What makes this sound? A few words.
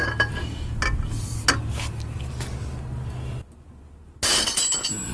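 breaker bar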